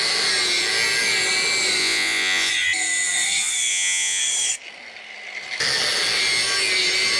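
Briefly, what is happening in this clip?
Angle grinder with a cut-off wheel cutting a marked cope line into steel tube, a loud steady whine whose pitch slowly sags as the wheel bites.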